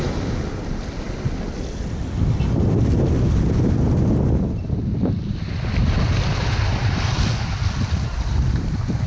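Sea waves breaking and washing over a rocky shore of dark volcanic rock, with wind buffeting the microphone. The surf swells louder for a couple of seconds about two and a half seconds in.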